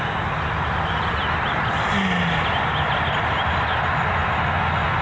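Rural outdoor morning ambience: a steady background hiss with faint bird chirps, and one brief low falling sound about two seconds in.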